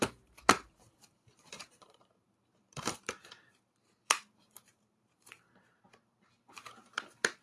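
Plastic DVD cases being handled: a string of sharp clicks and snaps with short scrapes, several quick ones bunched together near the end.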